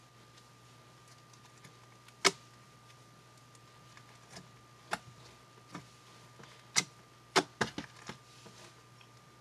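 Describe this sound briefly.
Pink slime mixed with lotion being stretched and folded by hand, giving sharp pops and clicks.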